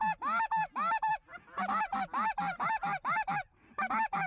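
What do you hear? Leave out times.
A large flock of geese honking overhead, many birds calling at once in a dense, constant chorus, broken now and then by brief gaps.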